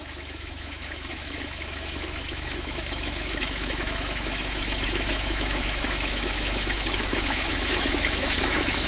Flowing Well on Trails End, Potholes Wildlife Refuge Area, Marion, IN, USA - Flowing Well at Trails End, Miami State Recreation Area
Sounds heard at the flowing Well at Trail's End, Miami State Recreation Area. The spring, fisherman talking, a speedboat, and cicadas. Recorded using a Zoom H1n recorder. Part of an Indiana Arts in the Parks Soundscape workshop sponsored by the Indiana Arts Commission and the Indiana Department of Natural Resources.
Indiana, United States of America